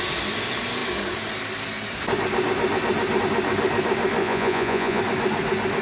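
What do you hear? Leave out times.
Creality Ender 3 V3 KE 3D printer printing fast: a steady motor whine from the moving print head and bed over the hiss of its fans.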